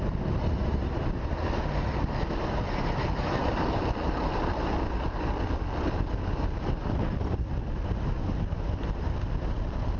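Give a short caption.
Go-kart engine running hard on track, heard from onboard the kart over a steady rush of wind and road noise; the engine note shifts up and down with the throttle through the corners.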